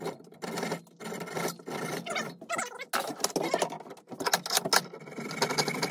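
Hand saw cutting wood in quick back-and-forth strokes, trimming off excess wood at the top of a freshly hung axe handle. It pauses briefly about two and a half seconds in.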